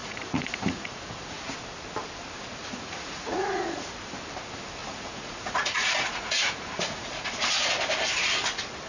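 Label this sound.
kittens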